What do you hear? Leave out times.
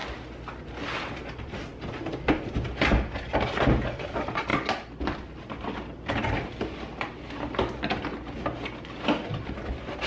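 Cardboard product box being handled and opened on a wooden workbench: irregular knocks, scrapes and sliding of cardboard against wood as the inner tray is pulled out.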